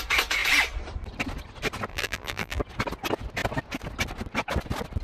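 A short scraping rush, then a fast, irregular run of clicks and knocks, several a second: construction work on wooden battens played back sped up.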